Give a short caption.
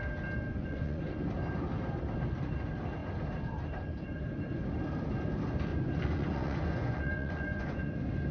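Container wagons of a freight train rolling past at a level crossing: a steady rumble with the clatter of wheels over the rails. A thin, high steady tone runs through it and swells several times.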